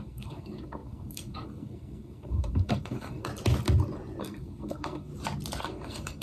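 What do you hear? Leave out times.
Close-up eating sounds: chewing a soft dessert with cookie crumbles, with a plastic spoon clicking and scraping against a plastic cup.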